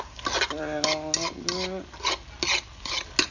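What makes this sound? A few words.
stirring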